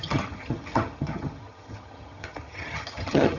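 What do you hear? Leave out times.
Scattered soft clicks, taps and scrapes of a small applicator working whitening solution onto a deer skull, with gloved hands handling and turning the antlered skull.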